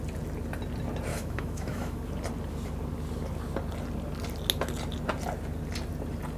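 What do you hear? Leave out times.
Close-miked eating sounds of people eating chicken adobo and rice with their hands: biting and chewing, with many short, scattered clicks over a steady low hum.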